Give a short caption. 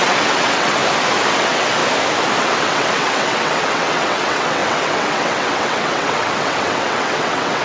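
Chōshiguchi Falls, a waterfall about 20 m high, giving a steady, loud rush of falling water.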